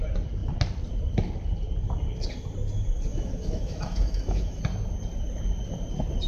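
Basketball bouncing on an outdoor court: scattered sharp thuds at irregular intervals, over a steady high insect drone.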